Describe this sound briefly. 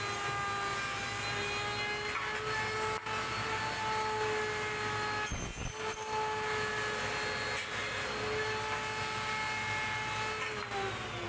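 A pneumatically clamped cut-off saw cutting aluminium profile.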